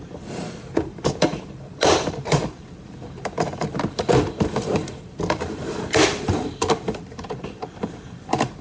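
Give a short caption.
Irregular clicks, taps and knocks of kitchen items being handled at a counter.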